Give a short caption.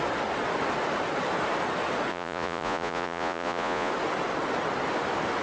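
Mountain river rushing through whitewater rapids: a steady, dense rush of water with no let-up.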